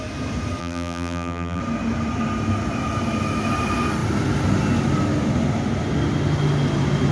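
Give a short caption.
An SNCF Z2N double-deck electric multiple unit rolling slowly through the station beside the platform.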